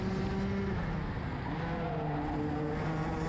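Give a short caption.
Rotax DD2 racing kart's 125 cc two-stroke engine running at race pace, its revs repeatedly rising and falling as it accelerates out of corners and backs off into them.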